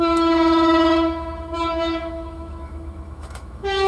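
Diesel locomotive horn sounding several blasts: a long one, a shorter one at the same pitch, then a higher-pitched blast near the end.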